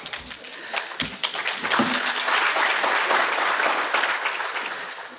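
Audience applauding: many hands clapping, building up about one and a half seconds in, then fading out near the end.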